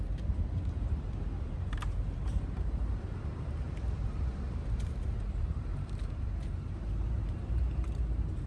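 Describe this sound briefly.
Steady low outdoor rumble of road traffic, with a few faint clicks and taps.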